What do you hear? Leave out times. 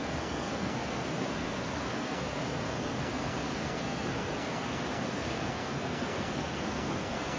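Whitewater cascade rushing steadily down a narrow rock gorge, heard from under a concrete arch.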